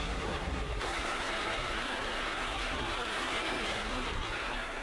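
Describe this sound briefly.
Strong wind buffeting the microphone over a steady rush of water.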